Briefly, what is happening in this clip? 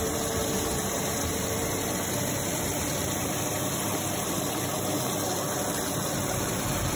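Water pouring into a grooming spa tub and churning with bubbles, with the tub's pump running as a steady hum underneath.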